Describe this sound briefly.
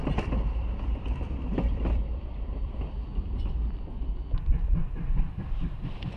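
Steam train crossing a trestle bridge.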